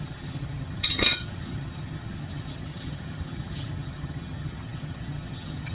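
A short metallic clink about half a second in, with a brief ring, as a metal hand tool is set down or knocked on the workbench, over a steady low background rumble.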